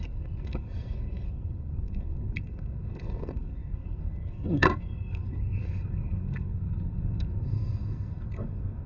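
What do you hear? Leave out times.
Eating sounds: chewing, and now and then a spoon or fingers clicking on ceramic bowls and plates, over a steady low rumble.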